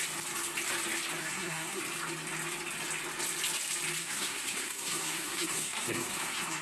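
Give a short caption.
Water running steadily from a bathroom wall tap, a continuous splashing rush.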